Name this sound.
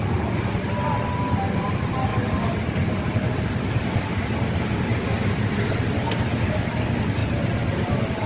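motorcycle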